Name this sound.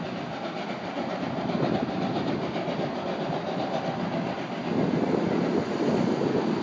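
steam train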